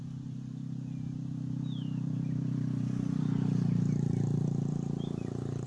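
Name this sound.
motorcycle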